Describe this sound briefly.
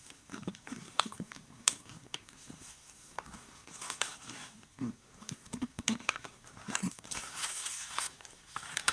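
A sheet of A5 copy paper being folded and creased by hand: irregular rustles and crinkles, with sharp clicks as the folds are pressed flat.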